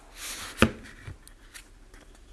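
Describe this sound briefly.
Handling noise from small plastic objects being worked by hand over cardboard: rustles and light knocks.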